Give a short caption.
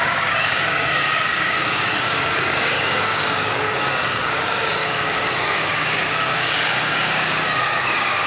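Electric rotary polisher running steadily as it buffs a car's paintwork, a steady motor whine with a few held tones that waver slightly in pitch.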